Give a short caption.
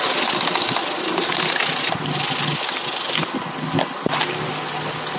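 A stiff brush scrubbing soapy sneakers in fast motion, with wet rubbing and crackling foam full of small clicks.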